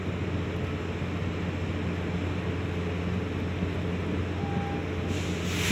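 Steady low drone of a cement carrier's shipboard machinery. Near the end a gust of wind buffets the microphone.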